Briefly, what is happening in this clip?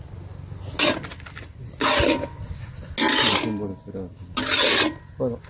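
A long iron ladle scraping and stirring a scramble of egg and cabbage in a large iron kadai.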